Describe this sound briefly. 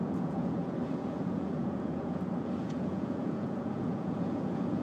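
Steady engine and road noise of a car being driven, heard from inside the cabin.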